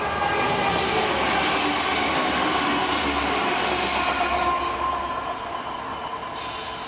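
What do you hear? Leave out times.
A Class 150 Sprinter diesel multiple unit with Cummins diesel engines idles at the platform.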